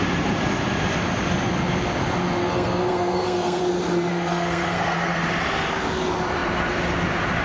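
Airbus A319-132's two IAE V2500 turbofan engines at takeoff thrust during the takeoff roll: a loud, steady rush with a low hum and a faint high whine.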